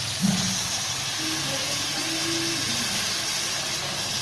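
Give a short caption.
Carrots and capsicum frying in hot ghee in an aluminium karahi, giving a steady sizzling hiss.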